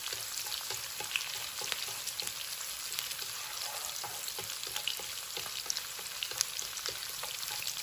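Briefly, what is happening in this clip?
Sliced garlic sizzling and crackling in hot oil in a wok while it is stirred with wooden chopsticks, frying until crisp and just golden.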